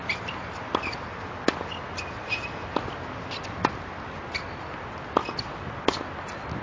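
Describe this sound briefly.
Tennis ball struck by rackets and bouncing on a hard court during a rally.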